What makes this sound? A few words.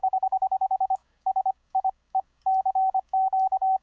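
morse code oscillator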